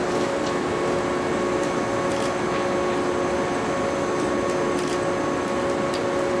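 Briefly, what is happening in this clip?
Steady electric hum with a few constant whining tones from the auxiliary equipment of a stopped KuMoYa 145 and 113-series electric train idling at the platform.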